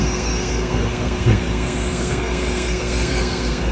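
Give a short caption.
A steady low rumble with a constant hum, like a small machine running.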